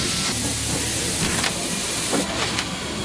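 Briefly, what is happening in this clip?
Spray equipment hissing as undercoating is sprayed onto a vehicle's underside.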